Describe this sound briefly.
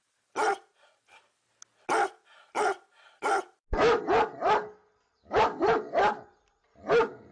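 Dogs barking.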